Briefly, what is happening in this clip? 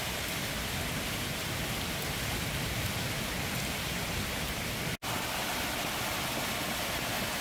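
Heavy rain shower falling on a small stream, mixed with the stream rushing over rocks: a steady, loud hiss of water.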